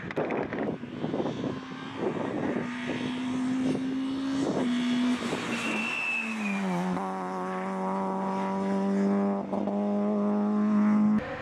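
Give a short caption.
Rally cars at speed one after another, engines revving hard with pitch steps from gear changes and lifts off the throttle.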